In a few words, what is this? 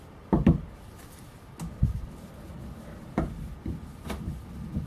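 bench vise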